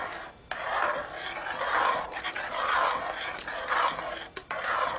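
A spoon stirring a thick barley-flour and milk mixture (talbina) in a metal pot, with rhythmic swishing scrapes about one a second.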